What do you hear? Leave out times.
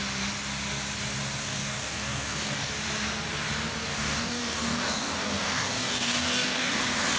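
A pulling tractor's engine runs flat out under load.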